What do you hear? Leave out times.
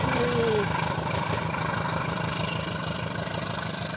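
Diesel locomotive and its passenger coaches passing at close range: the engine's drone.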